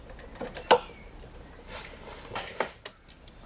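Scattered clicks, taps and rustling of hands working a car's wiring loom and small hand tools, with one sharp click about half a second in.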